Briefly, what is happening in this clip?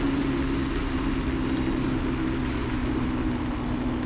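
Electric scooter riding along a street, heard from its handlebars: a steady rumble of tyres on asphalt with a motor hum that drifts slightly in pitch as the speed changes.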